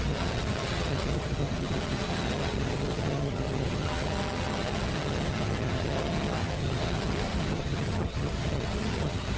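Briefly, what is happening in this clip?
Multirotor camera drone's motors and propellers buzzing steadily, heard from the drone's own camera, with a whine that shifts in pitch as the motors change speed, under wind noise.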